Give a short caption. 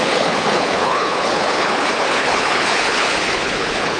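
Ocean surf: small waves breaking and washing up the sand, a steady noise.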